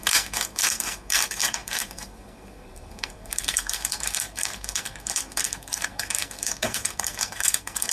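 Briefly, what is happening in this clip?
Hand pepper mill grinding black pepper onto a fish fillet: two long runs of rapid crunching clicks.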